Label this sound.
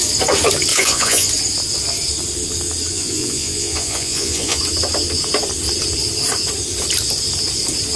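water splashing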